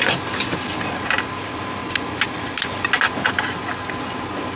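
Metal tweezers picking at a small liquid-filled plastic gas-sensor cell: a handful of small sharp clicks and ticks around the middle, the loudest about three seconds in, over low room noise.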